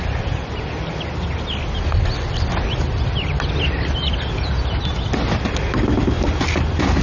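Open-air ambience with a steady low wind rumble and a few short bird chirps. Near the end comes a quick run of sharp clicks and knocks, about four a second for two seconds, close to the microphone.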